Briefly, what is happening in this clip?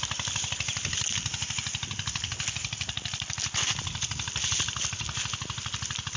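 A green nylon mesh bag being handled, spread out and emptied on gravel: rustling and scattered sharp clicks.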